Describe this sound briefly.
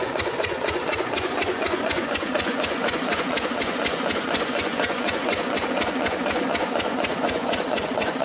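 Single-cylinder Lister-type stationary diesel engine running steadily on LPG from a domestic gas cylinder, with a fast, even beat of firing strokes as it belt-drives a borewell irrigation pump.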